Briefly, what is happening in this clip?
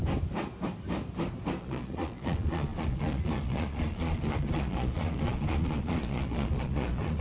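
Steam locomotive hauling the train, heard from a carriage window: a steady rhythm of exhaust beats over the rumble of the train, the beats coming faster as it gathers speed.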